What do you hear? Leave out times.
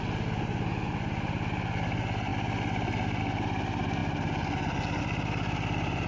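The Saifing 12-horsepower single-cylinder diesel engine of a two-wheel power tiller running steadily under load, pulling the tiller on rubber wheels through wet paddy mud.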